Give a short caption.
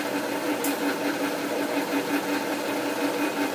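South Bend lathe running steadily under power with its gear train whirring during single-point thread cutting of a 1-inch UNS thread.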